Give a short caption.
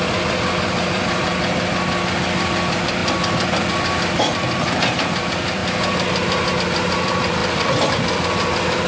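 Excavator's diesel engine running steadily while its hydraulic breaker hammers rapidly against rock.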